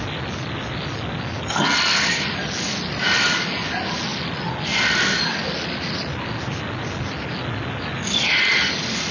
Sound effects > Human sounds and actions
Rachel's Hard at Work
The office was quiet, the kind of quiet that made the tick of a wall clock sound like a hammer. Afternoon sunlight poured through the blinds in narrow gold stripes, painting her desk in light and shadow. The hum of the city below was distant, like a forgotten memory. She leaned back in her chair, eyes closed, exhaling slowly. The tension of the day pooled at the base of her spine and radiated outward — dull, warm, insistent. The pressure behind her temples finally broke like a storm giving way to rain. A gasp escaped her, unbidden, as something deep inside her unclenched. The sound echoed softly off the glass partitions, curling around the edges of the room like smoke. Her breath caught, then came again — staggered, sharper. It was relief, release, a wild and private moment wrapped in steel and drywall. She didn’t move. Just let herself feel. The cool air kissed her skin; the polished desk beneath her hand felt like marble. Outside, someone coughed in a hallway.
solo, work, orgasm, vocal, female, public, moaning